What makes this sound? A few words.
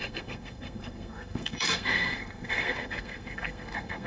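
cutlery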